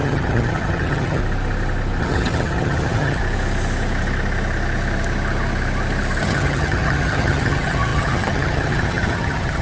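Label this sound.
vehicle engine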